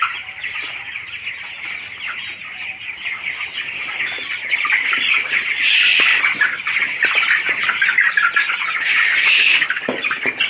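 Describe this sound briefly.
A large flock of 21-day-old broiler chickens cheeping and clucking without pause, a dense, steady chatter of many birds at once, with a few brief louder moments.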